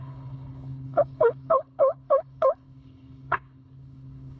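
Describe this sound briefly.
Wild turkeys calling.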